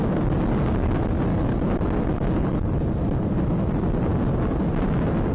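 Wind rushing over the microphone of a camera on a moving road bicycle: a loud, steady rush.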